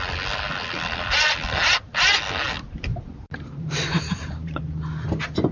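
Lewmar 44 sailboat winch, just serviced and installed, turned by hand, its drum and pawls ratcheting as it spins.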